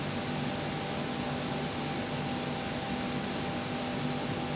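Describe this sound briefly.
Screw air compressor running steadily: an even machine noise with a constant hum beneath it.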